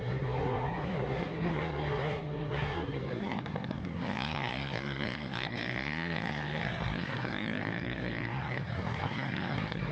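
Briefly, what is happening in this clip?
Several racing ATV engines revving up and down as the quads run the track, loud and continuous.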